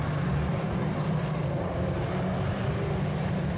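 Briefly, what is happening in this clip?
Engines of autocross racing trucks running and revving.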